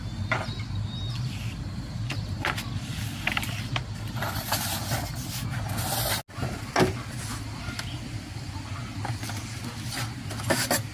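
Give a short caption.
Machete chopping into a green bamboo pole resting on a wooden block.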